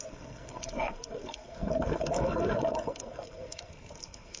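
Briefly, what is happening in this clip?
Scuba diver breathing through a regulator underwater.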